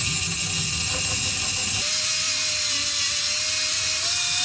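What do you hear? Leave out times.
Angle grinder abrading the vise body: a steady high whine with hiss.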